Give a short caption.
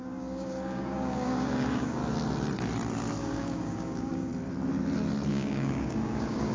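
A pack of classic racing motorcycles passing at speed, several engines running together at high revs.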